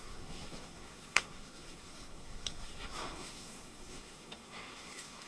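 A sheet of paper being folded into a paper airplane by hand: rustling and rubbing as the creases are pressed flat, with a few sharp crinkles, the loudest about a second in.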